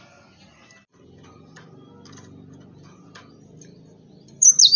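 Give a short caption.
Cinereous tit (gelatik batu) singing three bouts of quickly repeated high whistled notes, each note sliding down in pitch.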